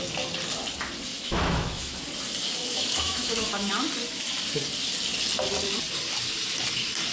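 Food frying and sizzling in a pan, a steady hiss, with a loud thump about one and a half seconds in and a few lighter clicks.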